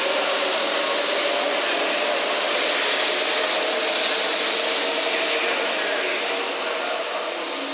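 500 Series Shinkansen train accelerating away from the platform: a steady whine over a dense rush of wheel and air noise, loudest about midway and fading as the last cars go by near the end.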